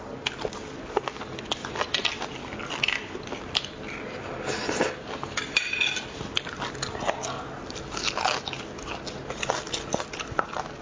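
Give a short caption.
Close-miked mukbang eating sounds: biting into and chewing braised beef marrow bones, a dense irregular run of mouth clicks and smacks.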